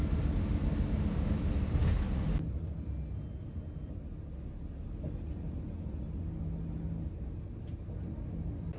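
Inside a moving city bus: steady engine and road rumble. For the first two and a half seconds a small handheld electric fan blows close by with a louder airy hiss, which then stops abruptly, leaving the bus rumble with a faint engine hum.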